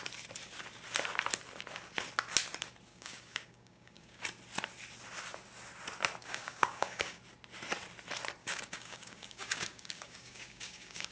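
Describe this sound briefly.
A stack of US paper banknotes, $50s and $20s, being handled and flipped through. It crinkles and rustles in irregular crisp snaps and swishes.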